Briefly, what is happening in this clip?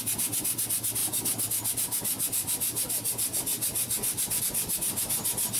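Steam road engine working.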